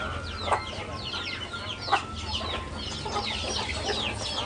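Many chicks peeping, short falling cheeps over and over, with two sharp knocks, about one and two seconds in.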